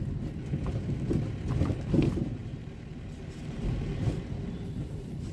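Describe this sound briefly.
Engine and road noise of a moving car heard from inside, a steady low rumble with a faint engine hum.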